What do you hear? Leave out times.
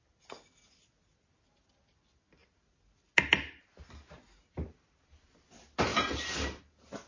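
Kitchen dishes and utensils being handled, with scattered clinks and knocks.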